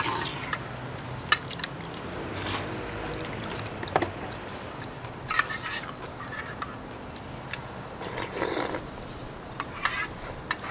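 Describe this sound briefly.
Spoons and chopsticks clinking and scraping irregularly against bowls and the cast-iron sot-ttukkeong cauldron lid while eating, with food sizzling on the hot lid underneath.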